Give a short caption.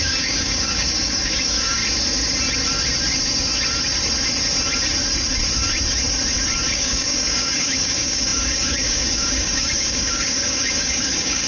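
Cicadas singing in a steady, high-pitched late-summer chorus.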